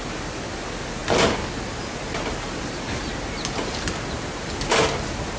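Two short, sharp bangs about three and a half seconds apart, with a few lighter clicks between them, as a wooden board is fitted along the base of a chicken coop with a cordless drill.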